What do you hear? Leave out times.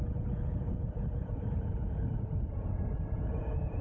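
Wind rushing over the microphone while riding the Ariel Rider X-Class 52V electric bike at speed.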